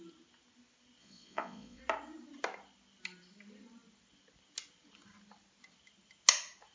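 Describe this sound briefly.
Plastic lid of an Ikon electric sandwich maker closed down over the sandwiches and its latch snapped shut: a few separate sharp clicks and knocks.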